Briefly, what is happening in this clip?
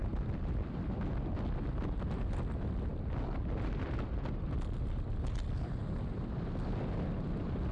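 Steady loud roar of wind buffeting an action camera's microphone as a mountain bike descends fast on asphalt, mixed with tyre noise and occasional clicks and rattles from the bike.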